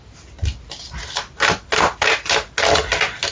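A deck of divination cards being shuffled by hand: a quick run of light card slaps, about five a second, starting about half a second in.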